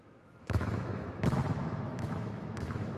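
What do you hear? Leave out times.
A football being kicked and bouncing on a hard indoor futsal court, heard as clusters of sharp thumps that echo around the hall.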